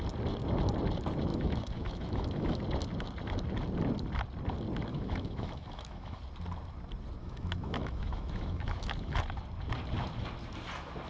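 Wind and handling rumble on a helmet-mounted GoPro's microphone, with many scattered sharp clicks and knocks, a few louder ones near the end.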